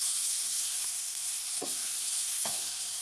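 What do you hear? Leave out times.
Chopped onion, tomato and ground spices sizzling in oil in a pan while a wooden spatula stirs them.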